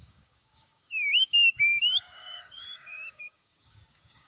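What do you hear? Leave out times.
Oriental magpie-robin singing.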